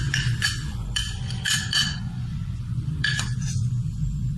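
Plastic spoon clinking against a glass mixing bowl as flour is scooped in. About eight sharp taps, each with a short glassy ring, come in two clusters with a pause of about a second between them, over a low steady hum.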